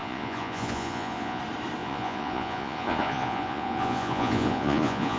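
A train running, heard from on board: a steady rumble with a faint steady whine, then louder knocks and clatter from about two and a half seconds in.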